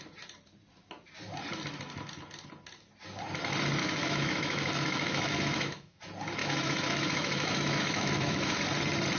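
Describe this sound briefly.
Household sewing machine stitching along a fabric strip.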